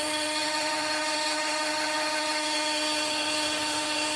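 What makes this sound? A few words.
grinder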